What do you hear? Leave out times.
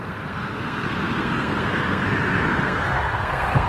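Outdoor rushing noise.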